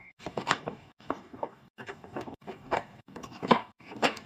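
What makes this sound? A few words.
knives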